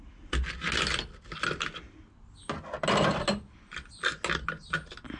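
Small metal brake caliper hardware (bolts, pins and clips) clinking and rattling as it is handled in a metal parts tray and a plastic tub of white spirits. The sound comes in short, irregular bursts.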